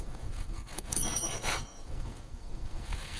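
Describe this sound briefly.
Hand saw cutting through a thin wooden pole, the blade rasping back and forth in quick repeated strokes.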